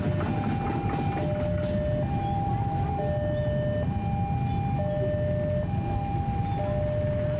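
Railway level-crossing warning alarm sounding a steady two-tone pattern, a higher and a lower tone alternating about once a second. Under it is the low rumble of a passenger train running over the rails past the crossing.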